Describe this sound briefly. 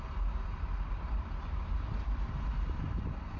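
Vehicle engine idling, heard from inside the cab.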